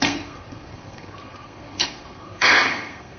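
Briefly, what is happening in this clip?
Pots and kitchen utensils clinking and knocking in a string of separate sharp knocks and scrapes.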